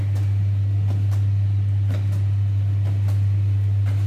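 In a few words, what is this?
bakery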